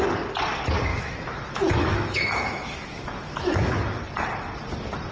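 Table tennis rally: the ball cracking off the players' bats and bouncing on the table, about one stroke a second, each hit echoing in a large sports hall.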